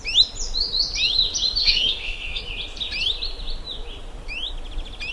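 Birdsong: a chorus of small birds chirping, many short rising notes overlapping without a break.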